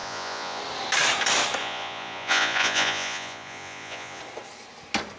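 Roasting pan slid onto a wire oven rack: a scraping rush about half a second in, then a sharp clank with a little rattling after it, and one short click near the end, over a steady rushing noise.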